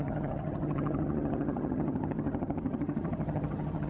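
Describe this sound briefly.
A US Army CH-47F Chinook tandem-rotor helicopter passing low overhead.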